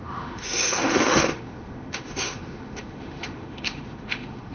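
A person slurping a mouthful of stir-fried ramyeon noodles for about a second, then chewing with a string of small, uneven wet mouth clicks.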